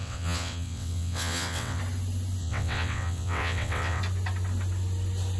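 Standing C11 steam tank locomotive with steam up: a steady low hum, and a hiss of steam that dies away after about a second. A sharp metallic clack comes about a second in, then light metallic clicks as the driver works the valve handles in the cab.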